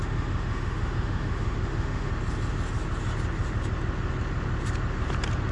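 An engine idling steadily, a low even rumble, with a few faint clicks near the end.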